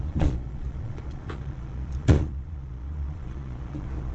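A panel van's rear side-hinged door is swung shut with a loud slam a little over two seconds in, after a lighter knock about half a second in. A steady low rumble runs underneath.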